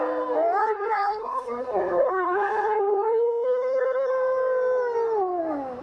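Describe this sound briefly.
Wolves howling in chorus: a white wolf's long howls rise and fall slowly.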